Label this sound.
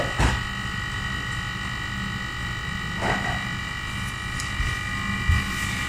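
footsteps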